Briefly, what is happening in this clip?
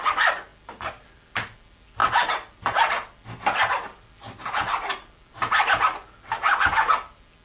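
Chef's knife slicing raw chicken breast into strips on a plastic chopping board.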